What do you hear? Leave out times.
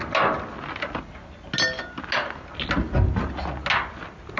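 Sheet-metal side panel of a truck's cargo bed being worked open by hand: a series of metal knocks and clangs.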